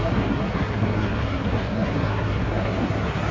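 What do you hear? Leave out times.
Harbour ambience: a steady low hum with wind noise on the microphone.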